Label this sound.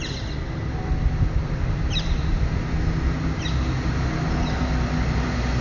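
engine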